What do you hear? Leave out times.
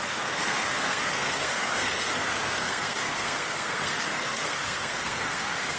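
Heavy downpour: torrential rain falling steadily on the street and buildings, a dense, even hiss.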